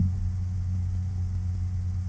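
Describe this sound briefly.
Steady low electrical mains hum, with a few short sharp clicks over it, two of them in quick succession later on.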